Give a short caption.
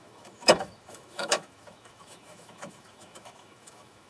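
A door handle assembly being pried with a screwdriver and worked loose from a pickup's door: a handful of separate plastic-and-metal clicks and knocks.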